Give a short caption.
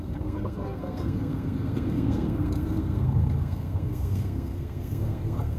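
A motor vehicle engine running close by, a steady low rumble that swells and eases, with voices over it.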